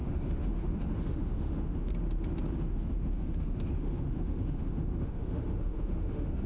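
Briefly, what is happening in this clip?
A car driving, heard from inside the cabin: a steady, loud low rumble of engine and tyres on the road.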